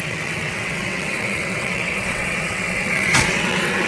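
Steady white-noise hiss, with a single sharp click a little over three seconds in.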